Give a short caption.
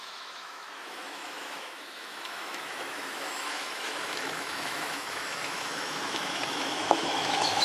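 Garden-railway model electric train running along the track and passing close by: the noise of its wheels and motor grows steadily louder as it approaches.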